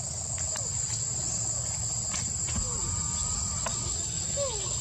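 Steady, high-pitched insect drone, the shrill chorus of crickets or cicadas. Three sharp clicks and a few faint, short calls that fall in pitch sound over it.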